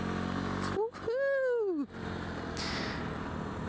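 125cc scooter engine running as the scooter rides away. About a second in, the rider's voice is drawn out for about a second, rising then falling in pitch, and then the steady engine and road noise carries on.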